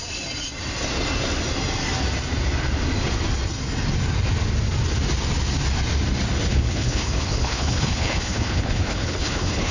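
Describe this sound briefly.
Double-stack intermodal freight cars rolling past on the rails.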